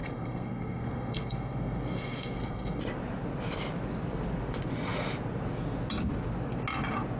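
Eating at close range: a mouthful of fried cutlet chewed, with small mouth noises and wooden chopsticks clicking against a plastic food tray. About six and a half seconds in comes a louder clatter as the chopsticks are set down on the tray.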